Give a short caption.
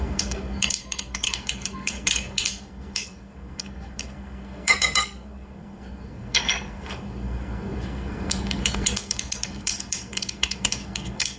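Small wire whisk beating a runny egg, sugar and oil mixture in a glass bowl, a fast run of clicks as the wires strike the glass.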